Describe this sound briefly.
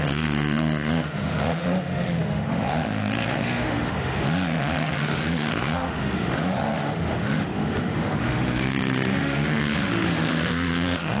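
Race quad engine revving up and down as it is ridden through dirt-track corners, its pitch rising and falling with each throttle change.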